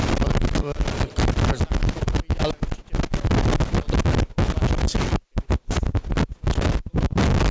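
A man talking close into a handheld microphone, loud and harsh with distortion.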